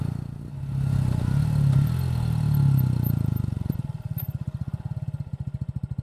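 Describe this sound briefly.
Suzuki Gixxer 150's single-cylinder engine running on the road.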